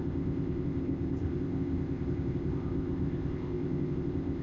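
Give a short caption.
Steady low rumble of cabin noise inside a Boeing 737-800, the drone of its CFM56-7B engines heard from a window seat.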